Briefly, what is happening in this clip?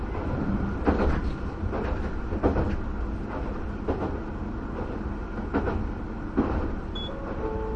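Flower 2000-type diesel railcar running at speed, heard from inside: a steady engine and running drone.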